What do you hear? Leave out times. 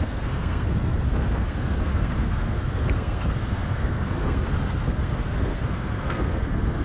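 Wind buffeting the microphone: a loud, steady, low rushing noise, with a few faint ticks scattered through it.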